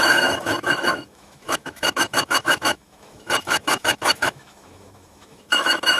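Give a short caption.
Lathe tool insert cutting the face of a cast iron brake disc on a 100-year-old bench lathe, in spells.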